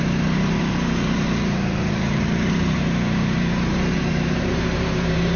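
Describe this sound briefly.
Quad bike (ATV) engine running steadily under way off-road, its pitch rising and dipping a little with the throttle.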